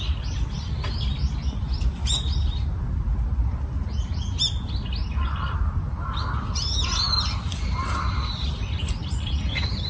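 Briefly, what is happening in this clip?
Small birds chirping.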